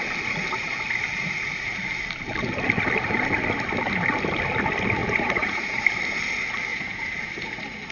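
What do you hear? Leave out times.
Scuba diver's regulator breathing, heard underwater.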